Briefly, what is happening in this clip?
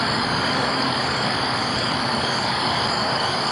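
Steady chorus of crickets, a continuous high trilling that holds level throughout, over a soft even wash of background noise.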